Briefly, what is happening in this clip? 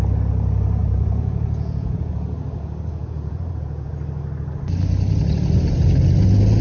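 Toyota Landcruiser's turbocharged 1HZ straight-six diesel pulling away and fading with distance.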